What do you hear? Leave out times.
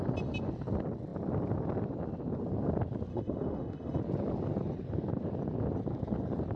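Steady wind rushing over the microphone and road noise from a bicycle riding along a paved highway, with motor traffic passing.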